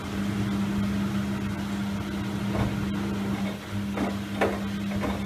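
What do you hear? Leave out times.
Siemens iQ700 front-loading washing machine going into its interval spin after the first rinse.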